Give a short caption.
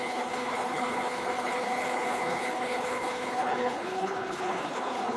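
Autolift electric forklift running: a steady, pitched motor whine, with gliding whines that rise and fall several times as it manoeuvres.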